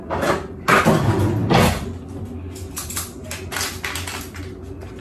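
Objects being handled in a kitchen: two sharp knocks, about half a second in and again just under a second later, then lighter clicks and rustling as scissors and a drink-mix packet are picked up.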